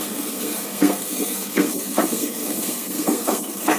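Whiteboard duster wiping marker writing off a whiteboard: a run of short swipes and knocks against the board, about six strokes, the loudest about a second in and just before the end.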